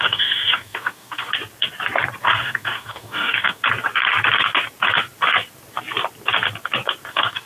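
Sheet of origami paper being folded and creased by hand: faint, irregular rustling and crinkling.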